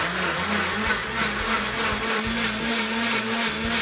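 Hamilton Beach professional blender running at full speed on its hot-soup program, blending carrots and stock into a smooth soup: a loud, steady motor and whirring hum.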